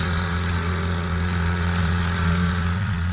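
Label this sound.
ATV engine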